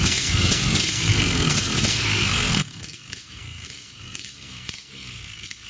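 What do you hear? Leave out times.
Yamaha RX-King's two-stroke single-cylinder engine running.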